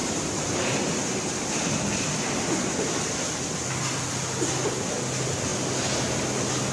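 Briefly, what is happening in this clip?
Large horizontal stator coil winding machine running, its winding former turning and drawing copper wire into coils: a steady rushing noise.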